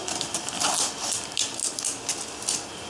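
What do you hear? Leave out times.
Red plastic sealing tape being peeled off the rim of a metal JSB airgun pellet tin.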